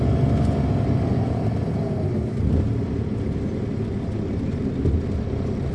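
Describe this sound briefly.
Inside a 2007 MCI D4500CL coach under way: its Caterpillar C13 ACERT diesel engine and Allison B500 automatic transmission running as the bus drives. The engine pitch holds steady.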